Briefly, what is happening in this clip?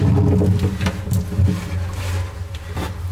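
Handling noises while lubricant is applied to a jet ski's driveshaft bore and rubbed in by hand.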